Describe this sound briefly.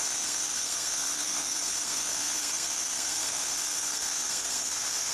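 Small bench drill press running, a bit noisy, with a high whine, as a small bit drills pilot holes into the plastic base of an electric kettle.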